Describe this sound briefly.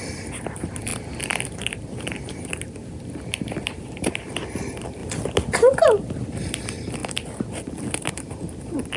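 Shih Tzu puppy gnawing a chew toy, with soft crunching and clicking of teeth on the toy throughout.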